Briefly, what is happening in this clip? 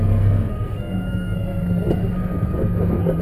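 Tractor engine running steadily, heard from inside the cab while pushing a snow plough.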